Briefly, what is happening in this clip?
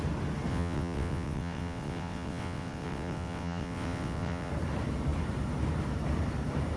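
Meccanotecnica Aster 180 thread book-sewing machine running steadily, a continuous mechanical din and low hum from its sewing and sheet-feeding mechanism.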